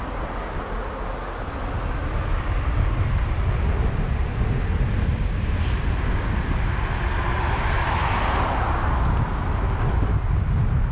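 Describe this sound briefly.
Wind rumbling on the microphone of a camera carried on a moving bicycle, mixed with road traffic.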